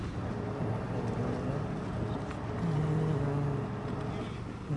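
Motorboat engines running steadily with a low hum, growing a little louder around the middle.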